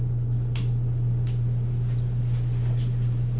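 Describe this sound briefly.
A steady low hum fills the room.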